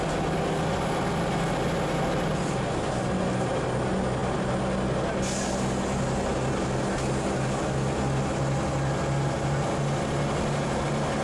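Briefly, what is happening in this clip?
Scania L94UB city bus heard from inside the passenger cabin while under way: its diesel engine runs steadily, with drivetrain whines rising in pitch as the bus gathers speed.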